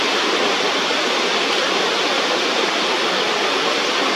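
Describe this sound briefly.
Fast, shallow river rushing over rocks: a steady, even rush of water.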